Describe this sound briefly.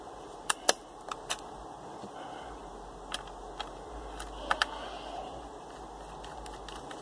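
Memory-bay cover on the underside of a Dell Latitude D630 laptop set back in place and its screw driven in with a screwdriver.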